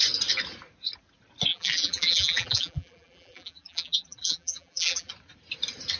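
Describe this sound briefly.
Handheld lemon squeezer crushing a lemon half: faint, irregular squishing and crackling with small clicks from the press as it is squeezed and shifted.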